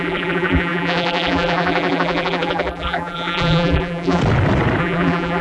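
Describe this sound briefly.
Battle sound: automatic gunfire in rapid, fast-repeating bursts mixed with scattered shots.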